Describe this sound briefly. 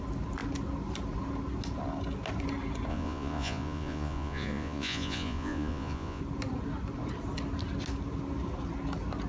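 Irregular small clicks and taps as a laptop display lid's plastic back cover and its thin cables are handled and pulled free.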